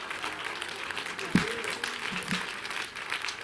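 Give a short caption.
Church congregation applauding, a dense patter of many hands clapping at the close of a sermon.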